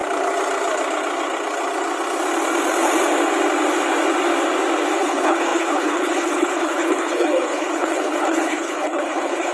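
Swaraj 834 XM tractor's diesel engine running steadily under load as it drags a plank leveller through wet paddy mud.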